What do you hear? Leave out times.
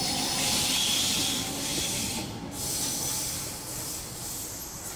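Sydney Trains Waratah A-set electric train pulling out of the platform: a faint motor whine over rolling rail noise and hiss.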